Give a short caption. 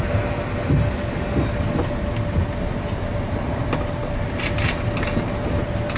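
Ship creaking and knocking as it works in heavy seas: irregular creaks and sharp clicks over a steady low rumble and a faint hum.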